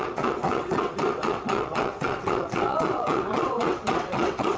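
Several metalsmithing hammers striking sheet metal on steel stakes in quick overlapping blows, about four to five a second: metal being formed by anticlastic raising into spiculum bracelets.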